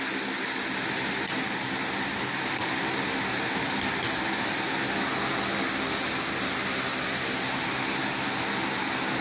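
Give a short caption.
Steady room noise, a hum and hiss like a fan running, with about nine small, sharp clicks and taps scattered through it.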